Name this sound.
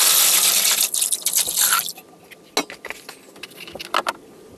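pouring water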